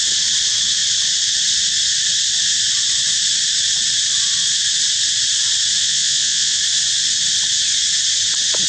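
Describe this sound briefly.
A steady, high-pitched chorus of insects, droning without a break.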